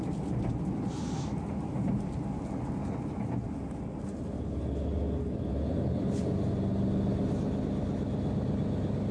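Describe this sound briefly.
Diesel train running, heard from aboard: a steady rumble with an engine drone whose note shifts a couple of times, and a few faint clicks.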